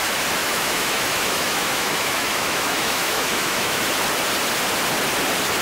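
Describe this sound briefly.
Loud, steady rushing noise of wind on an action camera's microphone and skis running over snowy lake ice while snowkiting at speed.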